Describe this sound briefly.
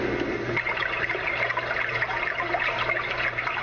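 Homedics SoundSpa clock radio playing its recorded "brook" nature sound through its small speaker.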